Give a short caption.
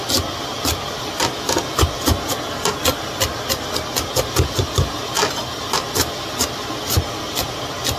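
Cleaver blade chopping garlic on a plastic cutting board: a run of sharp, irregular knocks, sometimes in quick bursts.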